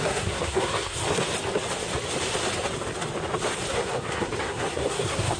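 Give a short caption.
Wind rushing over a helmet camera's microphone while a windsurf board planes across choppy water, a loud, steady noise with a constant patter of small slaps from the hull on the chop.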